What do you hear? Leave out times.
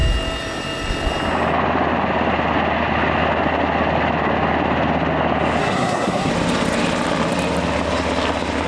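Helicopter rotors and turbine engines running while the helicopters hover, the sound shifting at several cuts.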